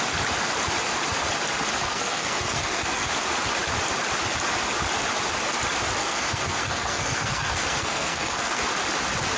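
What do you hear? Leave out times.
Shallow rocky forest stream running over stones: a steady, even rush of water.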